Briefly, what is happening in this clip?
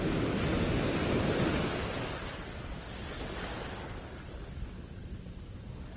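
Ocean surf washing in and out in the shallows.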